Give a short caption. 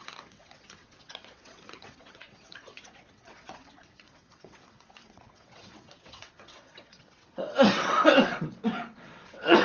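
Dogs eating from steel bowls.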